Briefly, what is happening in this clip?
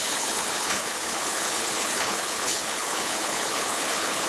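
Large sawmill circular headsaw cutting through a log.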